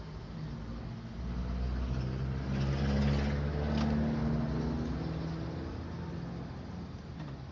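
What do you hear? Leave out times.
Plastic clicks and a sharp snap as a microwave oven's keypad panel is pried loose from its clips.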